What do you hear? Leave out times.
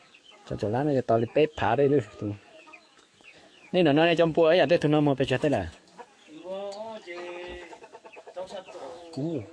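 Chickens clucking and calling in short bouts, with people's voices among them.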